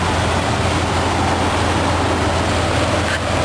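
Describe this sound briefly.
2000 Jeep Grand Cherokee's 4.0-litre PowerTech inline-six idling steadily.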